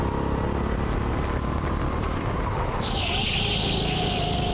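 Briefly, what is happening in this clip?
Go-kart engine running hard on a lap, its pitch dipping and rising, with several short bursts of tyre squeal.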